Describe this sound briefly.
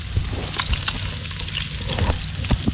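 Pieces of fish frying in oil in a small pan, sizzling steadily, with scattered clicks and scrapes of a metal utensil turning them and lifting them out onto a cutting board.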